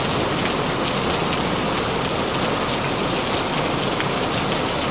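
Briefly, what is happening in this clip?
Rain-and-thunder ambience: a steady hiss of falling rain.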